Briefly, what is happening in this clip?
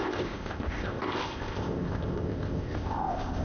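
Mountain bike ridden over rough trail.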